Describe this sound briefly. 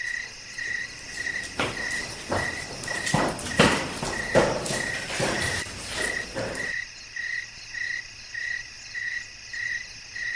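Crickets chirping at night.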